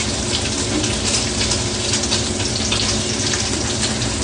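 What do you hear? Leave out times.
Greasy bacon frying in a skillet.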